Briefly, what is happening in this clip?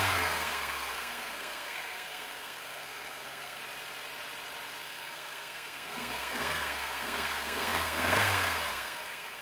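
1995 Mercedes-Benz E200's 2.0-litre four-cylinder petrol engine idling and being revved from idle again and again. Each rev rises and falls back to a steady idle.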